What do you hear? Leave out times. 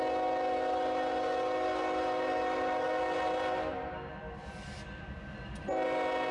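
Union Pacific freight train's diesel locomotive horn blowing a chord of tones.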